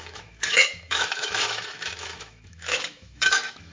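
Ice cubes clattering into a stainless steel cocktail shaker tin in several irregular bursts as the tin is filled.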